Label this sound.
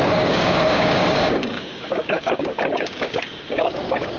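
motor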